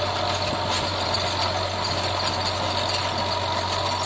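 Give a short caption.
Mahindra Yuvo tractor engine running steadily under load while it drives a 7-foot rotavator through hard soil, growing slowly fainter as the tractor moves away.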